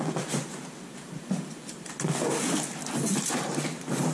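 Large cardboard box being shifted and opened by hand: cardboard rustling, scraping and knocking in irregular bursts, loudest about two seconds in and again near the end.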